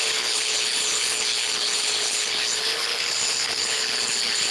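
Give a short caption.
Angle grinder with an abrasive wheel grinding down an aluminum full roller rocker arm clamped in a vise, to give it clearance so it no longer hits the rocker stud. The motor whines steadily while the high grinding hiss breaks off several times as the wheel is lifted away, and the whine rises a little in pitch whenever the wheel runs free.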